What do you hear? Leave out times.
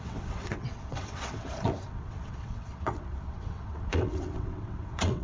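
Hammer blows on the lower shock-absorber mounting bolt, driving it out through the shock's eye and the control arm.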